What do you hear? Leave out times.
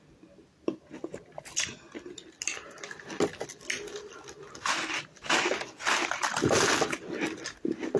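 Crunchy bites and chewing of a block of frozen ice made half with cornstarch and half plain, in irregular crunches.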